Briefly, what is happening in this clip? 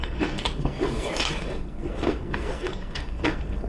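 Close-miked eating: crunchy bites into cucumber-pepper kimchi and chewing of braised beef, with a steady stream of small clicks and mouth smacks.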